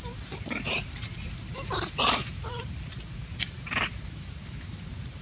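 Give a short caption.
Long-tailed macaques giving a few short calls.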